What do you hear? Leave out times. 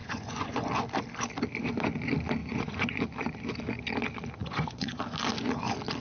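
Chicken McNuggets being bitten and chewed close to the microphone: the crisp fried batter crunches and crackles in a steady stream of small crackles.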